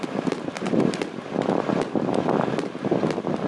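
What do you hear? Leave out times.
Fireworks going off: a rapid, irregular string of sharp bangs and pops.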